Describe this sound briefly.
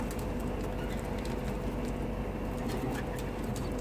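Budgerigars in a cage making faint sounds: scattered light clicks and taps.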